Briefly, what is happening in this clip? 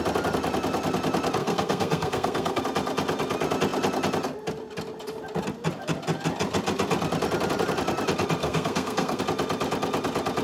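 Brother PE800 single-needle embroidery machine stitching out a design.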